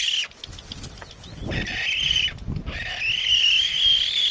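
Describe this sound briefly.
Frigatebird calling.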